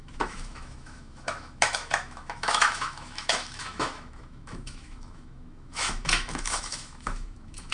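Hands handling small cardboard trading-card boxes: scattered light clicks, taps and rustles.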